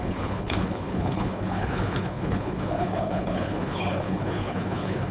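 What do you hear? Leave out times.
Kitchen knife drawn along a mackerel's rib bones while filleting, giving a few sharp clicks as the blade rides over the bones.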